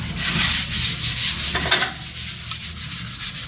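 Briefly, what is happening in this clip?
A piece of red nylon buffing pad scrubbed by hand over a hardwood floor edge in quick back-and-forth strokes, working hardwax oil into the grain, with brief pauses and a couple of sharp knocks.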